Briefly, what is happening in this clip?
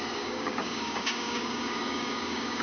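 Diesel engines of a Hyundai 210LC crawler excavator and a Volvo articulated dump truck running steadily as the excavator digs sand and loads the truck, with a few sharp knocks.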